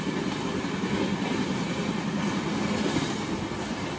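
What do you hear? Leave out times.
Passenger train coaches running at speed.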